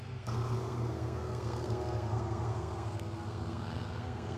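A pack of front-wheel-drive stock race cars running together on the track, many engines at high revs blending into one steady drone. It becomes abruptly louder and fuller about half a second in.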